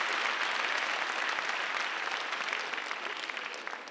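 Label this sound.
applause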